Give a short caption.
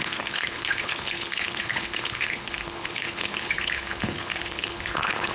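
Whole pork hock deep-frying in hot oil.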